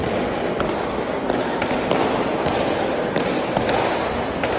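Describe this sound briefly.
Bare-handed pelote basque rally: the hard pelota is slapped by the players' bare hands and cracks off the front wall and the floor.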